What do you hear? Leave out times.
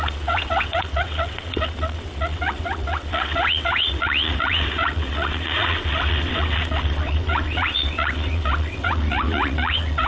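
Small animal squeaking in rapid runs of short, high, rising chirps, over a steady low hum.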